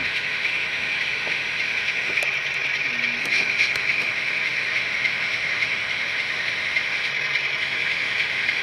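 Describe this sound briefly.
Model GEVO diesel locomotive with a Tsunami sound decoder running along the track.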